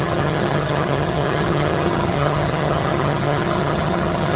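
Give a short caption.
Ransomes Frontline 728D ride-on mower's three-cylinder Perkins diesel running steadily under load while the mower deck cuts grass, heard loud and close from the driver's seat.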